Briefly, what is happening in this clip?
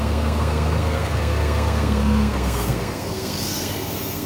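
Diesel engines of a wheel loader and tractor running.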